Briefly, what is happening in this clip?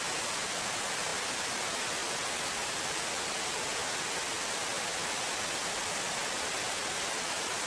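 Small waterfall cascading over mossy boulders into a rocky pool: a steady, unbroken rush of falling water.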